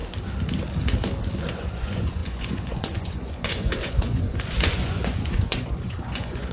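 Wood fire crackling and popping under a wire grill of fish, with many short sharp snaps over a low steady rumble of the flames.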